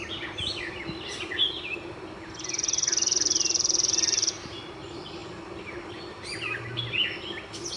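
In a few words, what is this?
birds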